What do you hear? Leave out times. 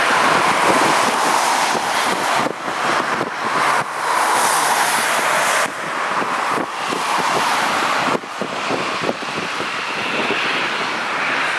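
Propeller aircraft engines running, swelling and fading in loudness over a constant noisy rush.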